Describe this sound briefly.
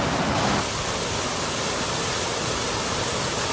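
Steady roar of rushing floodwater.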